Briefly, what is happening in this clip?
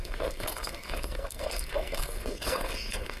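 Close-miked eating of a chili-coated whole chicken: wet chewing and biting with mouth clicks, coming in short louder bursts several times, along with the soft sound of gloved hands pulling the meat apart.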